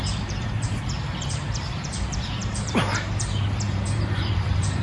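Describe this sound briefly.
Outdoor ambience.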